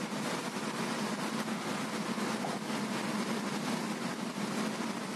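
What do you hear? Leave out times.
Car driving at speed, heard from inside the cabin: steady road and engine noise with a constant low hum.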